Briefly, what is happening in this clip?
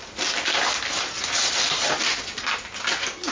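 Rustling and crinkling of MRE packaging, a plastic ration pouch and its cardboard sleeve, handled by hand, with irregular crackles throughout.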